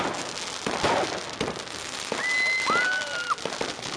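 Fireworks going off close by: a dense run of crackling and sharp pops from a spark-spewing fountain and rockets. Two short, steady high-pitched tones come a little past halfway.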